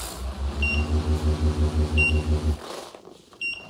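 Cordless knee massager's vibration motor humming faintly in a pulsing rhythm, about six pulses a second, then stopping about three seconds in. Its control buttons give three short high beeps as they are pressed to step up the heat.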